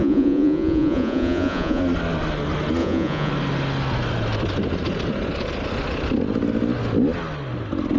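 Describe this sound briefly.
Enduro dirt bike engine under way on a rough trail, its pitch rising and falling again and again as the throttle is opened and closed.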